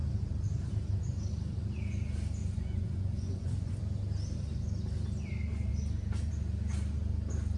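A bird repeats a short call every few seconds, a few high notes and then a lower slurred note, over a steady low background rumble. A few soft clicks come near the end.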